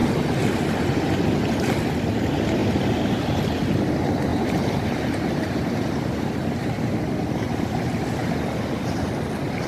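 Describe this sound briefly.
Steady rush of river water washing against a stone quay wall.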